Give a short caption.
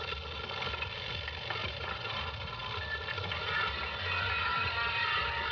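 A steady ambient soundscape for a stage performance.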